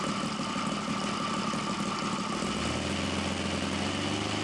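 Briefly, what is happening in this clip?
Saito FA-120R3 three-cylinder four-stroke glow radial engine turning a propeller, idling with a distinct pulsing beat.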